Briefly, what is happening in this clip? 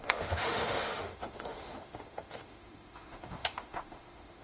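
Plastic toy tanks being handled and moved on a tabletop.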